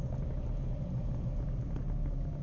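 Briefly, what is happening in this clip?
Jeep Renegade driving on a dirt road, with a steady rumble of engine and tyres. A few sharp knocks are heard.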